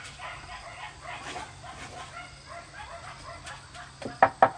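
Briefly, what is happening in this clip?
Hand work on a cement-brick wall.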